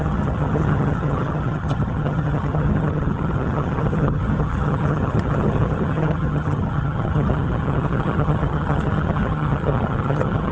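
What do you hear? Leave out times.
Steady, loud wind rush on a bike-mounted camera's microphone, with road noise from a road bike ridden at about 25 to 30 mph.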